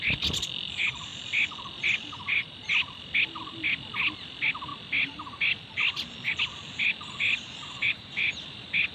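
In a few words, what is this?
insects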